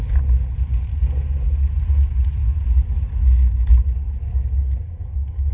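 Steady low rumble of a moving vehicle towing a sled, mixed with wind on the microphone.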